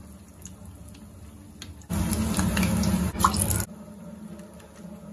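Hot oil sizzling as egg bondas deep-fry in a kadai: a faint crackle with scattered popping ticks, then a much louder burst of sizzling for about a second and a half in the middle that starts and cuts off abruptly.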